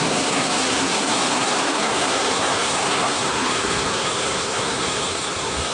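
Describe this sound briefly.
Fast canal water rushing through the gated outlet and brick culvert where a small canal leaves a big one.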